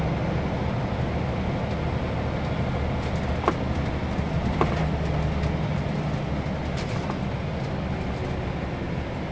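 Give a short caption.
Inside a moving Scania L94UB 6x2 city bus: the Scania nine-litre five-cylinder diesel runs under way through its ZF automatic gearbox.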